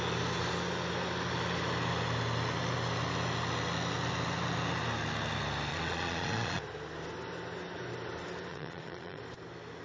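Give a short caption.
Tractor diesel engines run steadily under load, pulling tillage implements through a flooded paddy field.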